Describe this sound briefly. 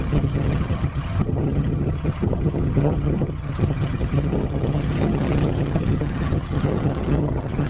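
Freightliner FL80 truck's diesel engine idling steadily, a constant low rumble.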